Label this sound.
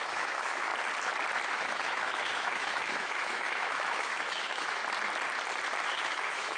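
audience applause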